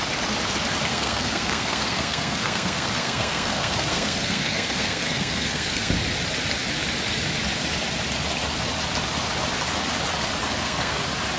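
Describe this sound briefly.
Fountain water splashing steadily from many small jets into its wide stone basin.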